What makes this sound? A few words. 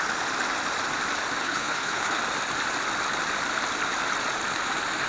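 brook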